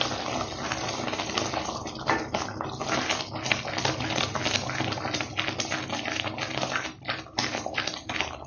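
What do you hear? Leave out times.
Thick pumpkin-and-jaggery halwa bubbling in a metal kadai while a wooden spatula stirs and scrapes through it, working in freshly added ghee at the finished halwa stage.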